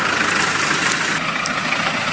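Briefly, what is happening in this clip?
Engines of off-road 4x4s running at low speed as they crawl past one after another through dense brush.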